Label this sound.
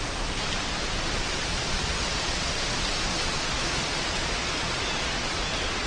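background noise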